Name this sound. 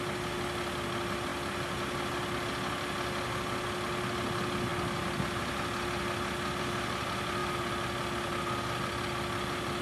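engine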